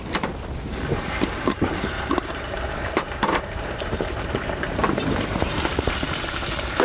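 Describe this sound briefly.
Rice, egg and crab sticks frying in a pan over high heat, sizzling, with a utensil scraping and tapping the pan as the mix is stirred.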